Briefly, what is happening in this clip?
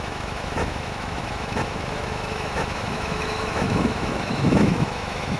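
Radio-controlled model autogyro's motor running in flight, heard through a steady hiss from a small head-mounted camera's microphone.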